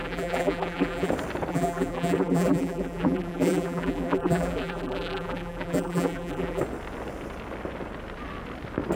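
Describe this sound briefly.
Distant fireworks going off all over a town below: an irregular scatter of bangs and pops, bunched in clusters and never stopping for long.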